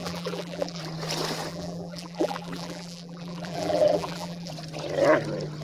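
Shallow lake water splashing and sloshing as a person wades through it, over a steady low hum. Two short, louder pitched sounds break through, about three and a half seconds in and again about a second and a half later.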